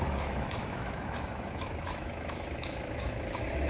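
A horse pulling a carriage over cobblestones: scattered, irregular hoof clops over a steady low rumble.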